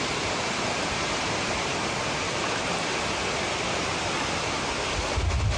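Fast-flowing mountain river rushing over a stony bed, a steady rush of water. Near the end, low buffeting from wind on the microphone.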